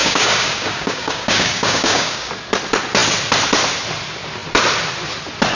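Boxing gloves smacking Everlast focus mitts in quick combinations: about twenty sharp slaps, coming in fast flurries through the first four seconds and then more spaced out, each with a short echo from the room.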